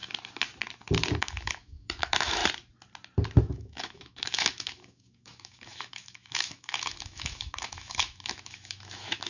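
Foil wrapper of an Illusions football card pack crinkling and tearing as it is ripped open and the cards are pulled out, an irregular string of rustles with a low thump about three and a half seconds in.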